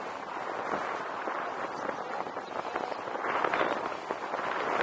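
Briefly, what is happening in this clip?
Airflow of a paraglider in flight rushing and buffeting over the microphone, a crackly wind noise that swells and eases.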